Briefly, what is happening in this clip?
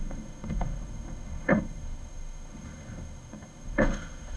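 Small fiberglass fishing boat at sea: water slaps the hull, with irregular sharp knocks and thumps on the boat and a steady low rumble underneath.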